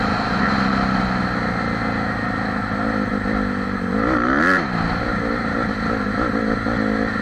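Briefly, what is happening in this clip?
Honda CRF dirt bike's four-stroke engine running steadily while riding, its pitch swinging up and down as the throttle is worked. There are four brief, much louder bursts.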